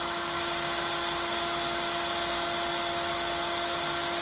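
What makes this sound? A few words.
router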